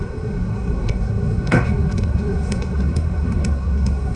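Small metallic clicks and scrapes of a key being used as a screwdriver on a screw of a brass wall switch plate, loosening it, with one sharper click a little under two seconds in. A steady low hum runs underneath.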